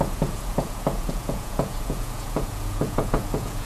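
Marker pen writing on a whiteboard: a quick, irregular run of faint taps and strokes as a word is written out.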